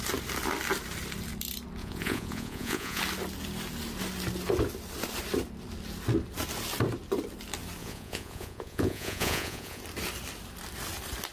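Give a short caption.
Bubble wrap and a clear plastic toy package crinkling and rustling as they are handled and unwrapped.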